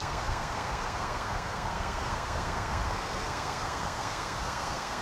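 Steady wind, with an uneven low rumble on the microphone and a broad hiss of tree leaves rustling.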